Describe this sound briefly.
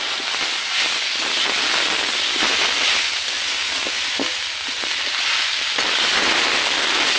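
Leafy greens (shak) frying in a karahi over a wood fire, with a steady sizzle. A metal spatula gives occasional light scrapes and taps against the pan as the greens are stirred.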